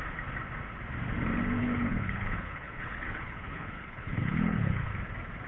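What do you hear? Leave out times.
A motorcycle riding in slow city traffic: engine and road noise.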